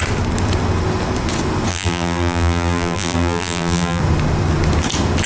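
Clear plastic packaging of small stationery sets crinkling and crackling as hands pick them up and shuffle through the stack, in a handful of short, crisp bursts scattered through, the loudest about a third of half a second in.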